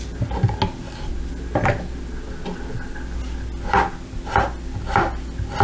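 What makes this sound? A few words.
knife chopping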